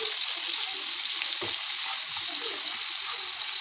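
Marinated chicken pieces sizzling in hot oil in a frying pan, a steady hiss, with a couple of light knocks.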